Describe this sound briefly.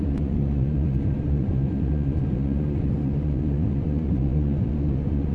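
Steady cabin noise inside a jet airliner descending to land: an even, low rush of airflow and engine noise, with a few faint steady tones above it.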